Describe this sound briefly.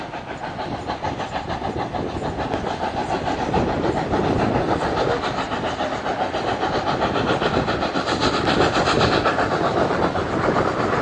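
Steam locomotive 46100 Royal Scot, a three-cylinder 4-6-0, hauling a passenger train past at speed.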